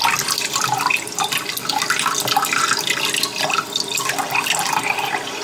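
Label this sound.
water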